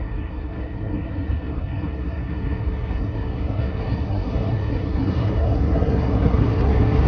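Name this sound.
freight train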